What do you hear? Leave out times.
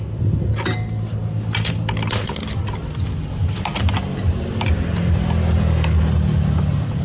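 Scattered metallic clicks and taps from a wrench turning the long bolt of a homemade piston-pin puller, slowly forcing a tight, seized piston pin out of a scooter piston. A low steady hum runs underneath.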